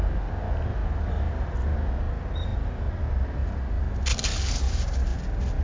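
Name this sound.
traffic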